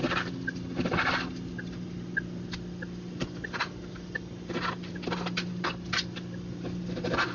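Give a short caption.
Knife cutting raw chicken breast into pieces, the blade tapping on the board underneath at an irregular pace, over a steady low hum.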